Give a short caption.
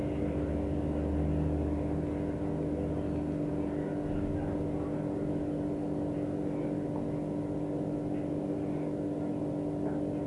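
A steady background hum made of several constant tones.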